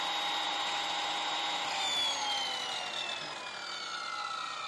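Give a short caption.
355 mm metal cut-off saw (rated 2200 W, 3800 rpm) running free with no cut.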